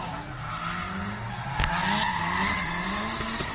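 Group B rally car engines revving up and down on the track, with tyre squeal and a single sharp bang about one and a half seconds in.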